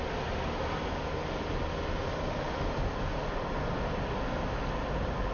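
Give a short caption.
Steady road noise inside a moving car's cabin: tyres running on asphalt with the engine's low rumble underneath.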